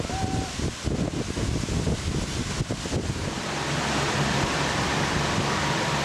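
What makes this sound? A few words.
boat engine and water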